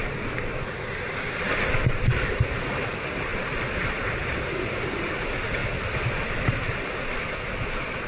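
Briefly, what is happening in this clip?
Surf whitewater rushing around a kayak riding a broken wave, heard close up.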